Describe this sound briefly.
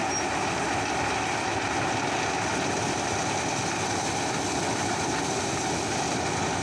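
A tractor-driven maize dehusking and shelling machine runs steadily. Its drum and fans and the tractor driving it make a continuous mechanical noise.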